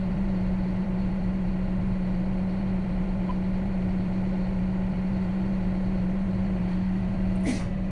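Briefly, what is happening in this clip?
John Deere 6170R tractor idling, heard from inside the cab as a steady drone with a strong, unchanging low hum.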